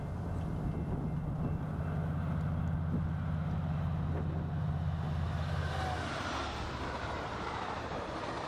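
Amtrak Pacific Surfliner train passing close by behind an EMD F59PHI diesel-electric locomotive: a loud low engine drone. About six seconds in, the drone falls away as the locomotive goes by, and the rushing wheel-on-rail noise of the bilevel passenger cars takes over, with faint wheel squeal.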